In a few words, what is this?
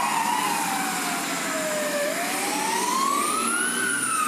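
siren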